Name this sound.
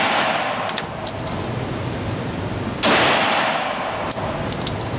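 pistol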